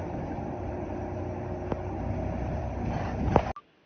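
Steady engine and road rumble heard from inside a moving city bus, with a sharp knock about two seconds in and a louder thump near the end, after which the sound cuts off abruptly.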